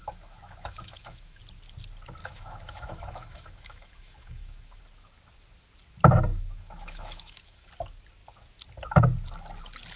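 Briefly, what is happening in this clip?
Kayak paddle strokes splashing and dripping in the water at an irregular pace. Three loud thumps stand out.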